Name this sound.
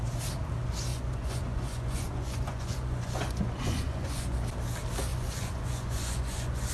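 paintbrush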